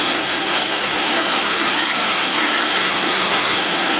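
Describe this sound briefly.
Mitochiba CH100 electric mini chopper's motor running steadily, its blades grinding garlic, shallots, candlenuts and chilies with a little water into a spice paste.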